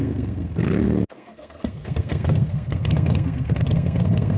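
Motorcycle engine revving: its pitch drops, then climbs sharply about a second in and cuts off suddenly. After a brief gap, a motorcycle engine idles with an uneven beat.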